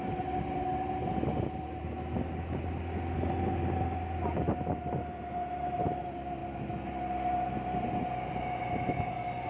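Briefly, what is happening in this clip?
A vehicle's engine and road noise while driving, with a steady high whine throughout. The low engine note shifts to a new pitch a few times as the engine works.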